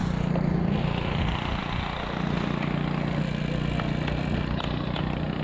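An engine running steadily at idle, with a low, even hum, and a couple of sharp clicks about four and a half seconds in.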